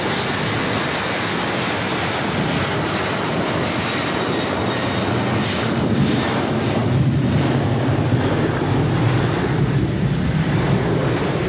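Boeing 737-800 jet airliner's two CFM56-7B turbofan engines running at takeoff power during the takeoff roll. Loud, steady jet noise that grows a little louder about seven seconds in as the airliner accelerates past and away.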